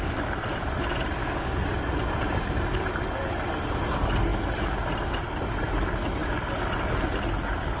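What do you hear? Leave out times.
Class 37 diesel-electric locomotive's English Electric V12 engine working hard under power, heard from inside a hauled coach together with the running of the train.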